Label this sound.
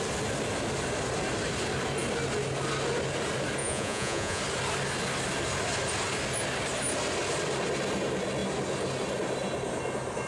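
freight train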